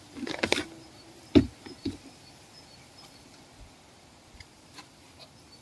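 A bumblebee buzzing with a steady hum for about a second, followed by rustling in dry leaf litter and two sharp knocks about one and a half seconds in, the first the loudest sound; after that only faint scattered ticks.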